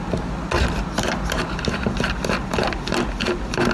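Precision T9 Torx screwdriver turning a small screw out of a Sennheiser wireless receiver pack's circuit board: faint, irregular light clicks and ticks, a few each second, as the bit turns in the screw head and the fingers reset their grip.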